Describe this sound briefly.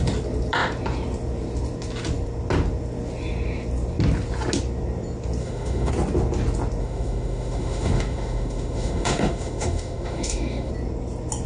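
Kitchen knife working on a plastic cutting board while meat is cut from a whole squirrel carcass: scattered light clicks and taps of the blade, with four louder knocks, over a steady low hum.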